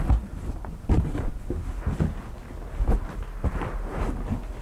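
Irregular knocks and thumps with rustling in between as the packaging of a boxed push bar is handled; the sharpest knocks come near the start and just after a second in.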